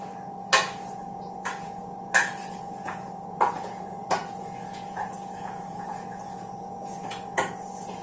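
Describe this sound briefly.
A cooking utensil stirring vegetables sautéing in a pan, knocking and clicking against the pan at irregular moments, over a steady hum.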